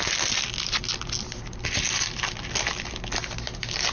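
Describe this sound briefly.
Panini NBA Hoops trading-card pack wrappers being torn open and crinkled by hand, in irregular bursts of rustling crinkle one after another.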